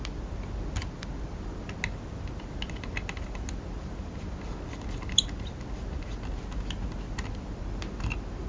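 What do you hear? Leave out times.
Small scattered clicks and ticks of a precision screwdriver and fingers working on the plastic housing of a DJI Mavic Air remote controller as small screws are driven back in.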